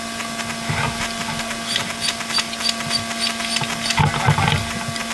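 Footsteps and branches rustling as someone pushes through dry scrub, with scattered small ticks and a few sharper snaps of twigs about four to four and a half seconds in. A faint steady hum runs underneath.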